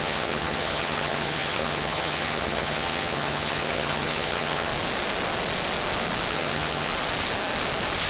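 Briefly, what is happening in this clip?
Drag race car engines running loud throughout.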